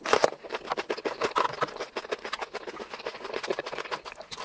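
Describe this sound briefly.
Close-miked ASMR eating sounds: fingers mixing rice with curry and a person chewing with mouth noises, heard as a dense, irregular run of small clicks and squelches.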